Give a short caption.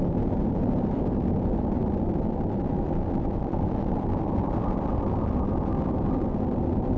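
A loud, steady low rumble with nothing heard above it.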